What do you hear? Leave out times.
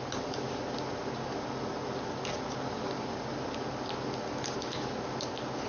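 Scattered small clicks and crinkling of tape and plastic as the display ribbon cable is worked loose at the back of a laptop LCD panel with a small screwdriver.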